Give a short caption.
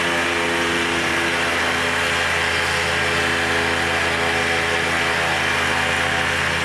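Rotax 912iS flat-four aircraft engine running steadily on the ground, its propeller turning, with no change in speed.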